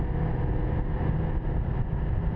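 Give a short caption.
2013 Ski-Doo Expedition 1200 4-TEC snowmobile's three-cylinder four-stroke engine running under way, its note falling and rising several times as the throttle is eased and opened, over a steady rush of riding noise.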